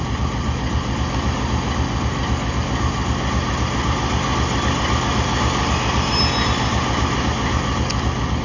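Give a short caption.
Diesel locomotive engine idling with a steady low throb.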